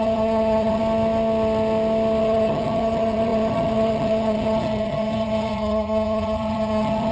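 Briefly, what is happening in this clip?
EasyStar RC foam plane's electric motor and propeller whining at a steady pitch, heard close up from a camera mounted on the airframe, with wind noise rushing over the microphone.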